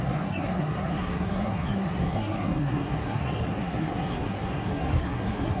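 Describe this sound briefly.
Fire engine's diesel engine idling with a steady low hum, the apparatus waiting in the station bay with its warning lights on. Short high chirps of small birds recur over it.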